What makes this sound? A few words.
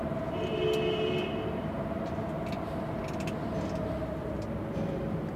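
ambience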